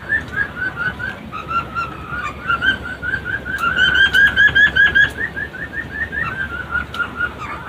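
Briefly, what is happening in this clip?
Laughingthrush singing.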